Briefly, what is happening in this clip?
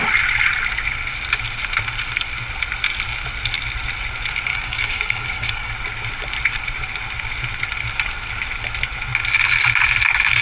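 Muffled river water heard from underwater through a sealed camera housing.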